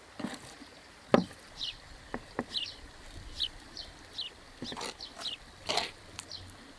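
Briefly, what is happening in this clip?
Knife cutting raw pork belly on a wooden board and hands working marinade into the meat: scattered short knocks and handling sounds. Birds chirp again and again in the background, short high calls that fall in pitch.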